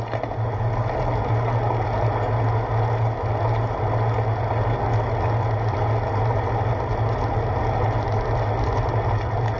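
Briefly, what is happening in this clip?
Steady wind and tyre rumble picked up by a handlebar-mounted GoPro on a moving bicycle.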